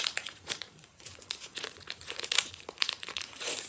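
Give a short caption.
Foil Pokémon booster pack wrapper crinkling and tearing as it is opened and handled, in irregular crackles throughout.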